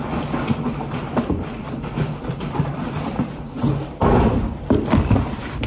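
Cardboard rustling and scraping as a shoebox is pulled out of a cardboard shipping box, then a sudden thud about three and a half seconds in as the box is set down, followed by a few lighter knocks as its lid is handled.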